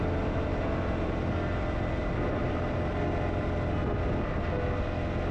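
Motorcycle riding at a steady cruise on the highway: a continuous engine drone with road noise, holding even throughout.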